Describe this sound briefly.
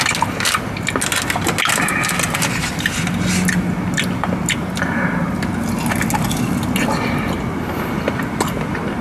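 A person biting and chewing a bone-in chicken wing close to the microphone.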